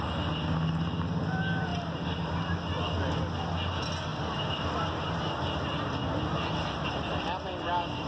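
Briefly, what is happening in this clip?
Steady motor drone of fairground ride machinery, a constant low hum, with people's voices faint in the background.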